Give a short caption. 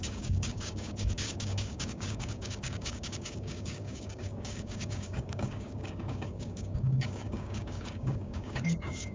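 Hands rolling and stretching ropes of dough on a wooden tabletop: faint rubbing and patting.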